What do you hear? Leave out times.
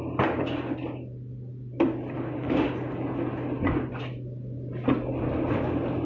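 Steel lever-and-hook mechanism of an industrial processing machine cycling.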